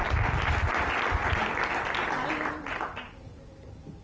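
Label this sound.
applause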